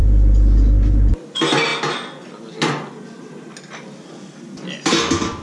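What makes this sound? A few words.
dishes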